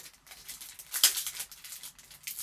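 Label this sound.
card pack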